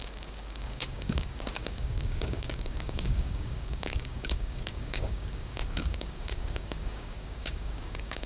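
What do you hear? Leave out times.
Kindling and bark catching from a lighter and crackling as they burn, with irregular sharp pops that come thicker as the fire takes.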